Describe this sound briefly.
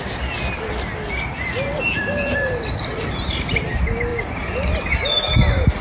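Songbirds chirping and trilling, with a dove cooing in repeated low phrases through most of the stretch, over a low rumble of wind noise. A few low thumps stand out.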